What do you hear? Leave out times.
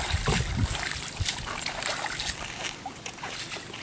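Irregular splashing and sloshing of shallow water as people wade and work a fishing net by hand, with scattered clicks and rustling.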